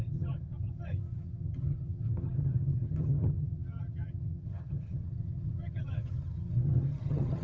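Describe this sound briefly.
Jeep Grand Cherokee engine idling steadily.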